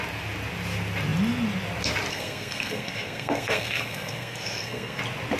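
Thick, nearly cooked ube halaya paste being stirred and mashed in a pan, with a few faint clicks of the stirring utensil against the pan over a low steady hum.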